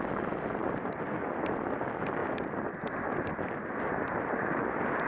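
Wind rushing over the microphone of a bicycle-mounted camera while riding, a steady rough noise with scattered faint ticks.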